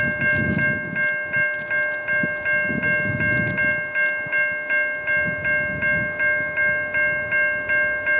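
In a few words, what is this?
crossing bell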